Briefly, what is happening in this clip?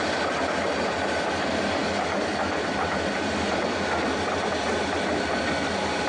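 A pair of Conrail diesel locomotives rolling past, a steady mix of engine noise and wheels clicking over rail joints.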